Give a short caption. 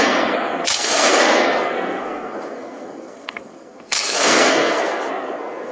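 Three rifle shots fired in woods.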